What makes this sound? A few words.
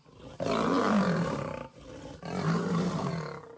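lion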